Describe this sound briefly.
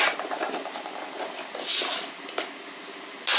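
Plastic clamshell housing of an old National EZ7410 cordless screwdriver being pried apart by hand: a series of short plastic clicks and scrapes.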